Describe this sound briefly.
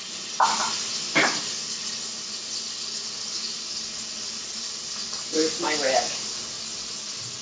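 Bacon grease sizzling in a hot pot on the stove, a steady hiss.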